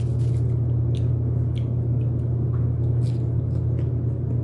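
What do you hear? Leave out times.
A person eating broasted chicken close to the microphone: irregular crunchy bites and wet chewing clicks, over a steady low hum.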